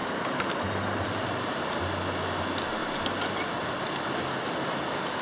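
Light metal clicks and taps as a small folding stainless-steel stove (Firebox Nano) is taken from its metal case and fitted together, over a steady background rush.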